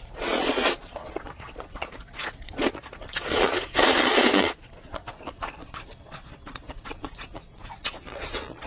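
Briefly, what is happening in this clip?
Close-miked eating of noodles in spicy broth.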